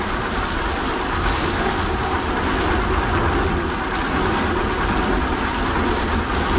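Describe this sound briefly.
Steady rumbling road noise of a bicycle rolling along a path, heaviest in the low end.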